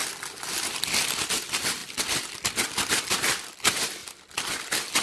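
Clear plastic garment wrap crinkling and rustling as hands handle it, in quick irregular crackles.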